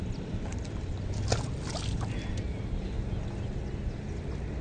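Steady low rumble, with a few light clicks and taps about one and a half seconds in, as a fishing longline and its hooks are handled in a small wooden canoe.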